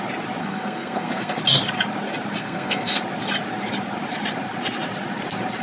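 Marker tip scratching on paper in short strokes as numerals are written, faint. About one and a half seconds in there is a sharp click, the loudest sound, and a smaller click comes near the end.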